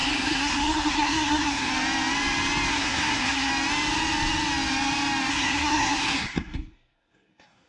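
Whine of the iFlight Cinelog 35 cinewhoop's four brushless motors and ducted propellers, heard close from the onboard camera, steady and wavering slightly in pitch with the throttle. About six seconds in it cuts off abruptly with a few knocks as the drone comes down and the motors stop.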